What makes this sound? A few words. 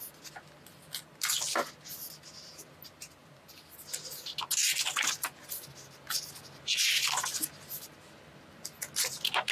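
book pages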